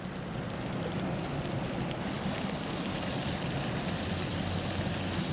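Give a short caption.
Steady rushing of a fast river flowing over rocks, mixed with wind rumble on the microphone.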